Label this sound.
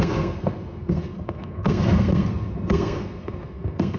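fireworks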